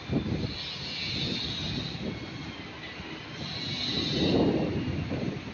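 Workshop noise: a steady mechanical rumble with two spells of high metallic squealing, each about a second long, and a louder low rumbling swell near the end.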